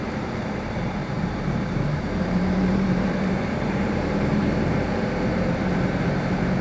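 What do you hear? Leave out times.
Steady engine and road noise inside a moving shuttle bus.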